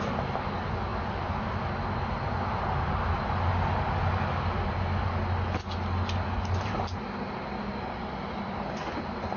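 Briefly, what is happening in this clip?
A small forge running with a steady rushing noise that swells and eases slowly, while a heated steel rod is twisted in a bench vise with locking pliers.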